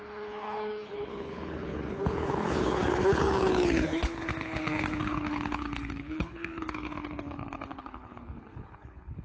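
Honda CBR1000RR SC77 inline-four superbike with an Akrapovič exhaust passing by at speed on a steady high-revving note. The note swells, drops in pitch as the bike goes past about three and a half seconds in, then fades away. Sharp exhaust pops and crackles sound through the pass, with a burst of smaller ones as it recedes.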